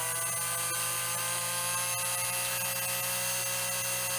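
AEG/Panasonic-style cordless screwdriver's small electric motor running with no load on a 3-volt bench supply: a high steady whine that finishes rising to full speed in the first moment, then holds even.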